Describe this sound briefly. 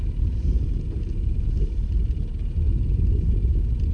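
Uneven low rumble of wind buffeting the microphone on an open boat, swelling and dipping.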